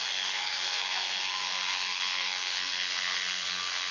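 Power ratchet running steadily, driving a hose clamp's screw tight around a loose, rattling exhaust heat shield.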